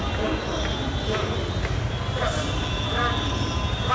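Loud, steady street noise: a constant low rumble of road traffic with the voices of people around.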